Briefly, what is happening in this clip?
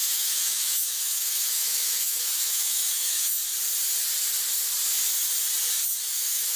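Compressed-air paint spray gun hissing steadily as it sprays paint onto a boat hull.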